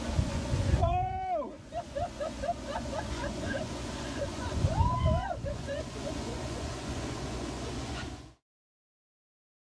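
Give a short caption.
Waterfall pouring heavily close by, its spray hitting the camera as a dense rushing noise.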